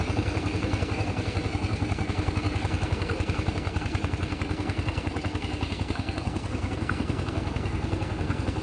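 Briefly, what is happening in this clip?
Small electric motor spinning the threshing drum of a homemade cardboard-and-PVC toy rice thresher, running steadily with scattered light ticks.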